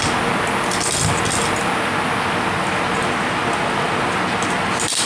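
A few light clicks and rattles of a small aluminium tripod being folded up by hand, the sharpest one near the end, over a steady background hiss.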